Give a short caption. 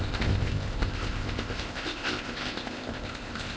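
Riding a bicycle over brick paving: wind rumbles on the microphone and the tyres roll over the bricks with a steady stream of small rattles and bumps.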